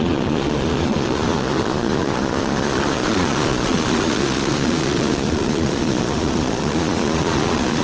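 Breaking ocean surf mixed with wind buffeting the microphone: a loud, steady rush of noise.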